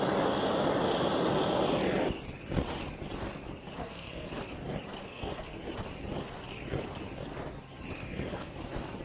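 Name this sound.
blowtorch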